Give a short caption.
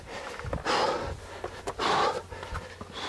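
A hiker breathing hard on a steep rocky ascent.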